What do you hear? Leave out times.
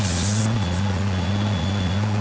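Hand-held abrasive hissing against an ash burl hollow form spinning on a wood lathe, over the lathe's steady machine hum.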